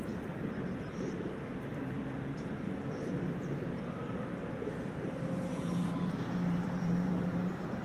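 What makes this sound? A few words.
traffic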